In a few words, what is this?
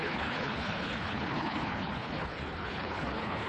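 jet airliner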